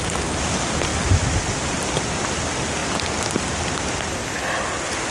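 Rain and wet snow falling, an even hiss with scattered drops ticking on nearby surfaces. A brief low rumble about a second in.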